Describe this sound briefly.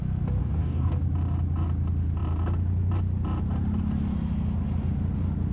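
Rock crawler buggy's engine running at low speed under load, its pitch rising and falling as the throttle is worked.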